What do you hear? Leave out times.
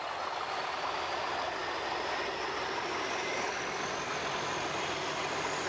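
Diesel locomotive engine running under load, with a high whine that rises slowly in pitch.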